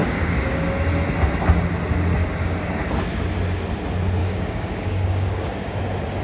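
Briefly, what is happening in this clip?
JR Hokkaido KiHa 201 series diesel railcar train pulling away: a low diesel engine drone with a rising whine as it picks up speed, fading steadily as the train recedes into the distance.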